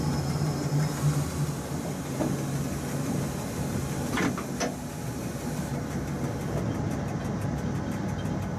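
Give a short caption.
Cab noise of a Rhaetian Railway Ge 6/6 II electric locomotive hauling a freight train: a steady hum of the running locomotive and its wheels on the rails.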